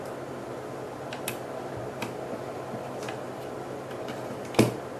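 A few faint, sharp clicks, the last and loudest near the end, from a small screwdriver on the screws of a Vivitar V4000S film camera's body and from the body being handled.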